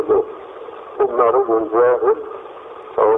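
Speech only: a man talking in short phrases with pauses between them. The voice sounds thin and muffled, like an old tape or telephone recording.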